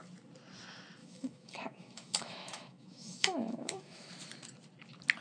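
Close-miked ASMR mouth sounds: scattered wet tongue clicks and smacks, coming irregularly with short gaps between them.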